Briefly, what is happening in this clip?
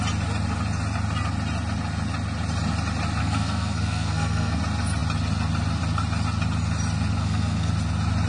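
Komatsu D155A crawler bulldozer's diesel engine running steadily as the machine works and moves away.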